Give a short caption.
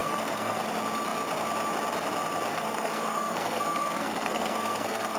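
A works vehicle's reversing alarm beeping over and over, over the steady engine and tyre noise of slow street traffic.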